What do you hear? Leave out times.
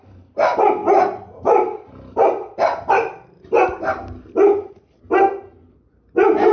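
Dogs barking in quick runs of short, loud barks.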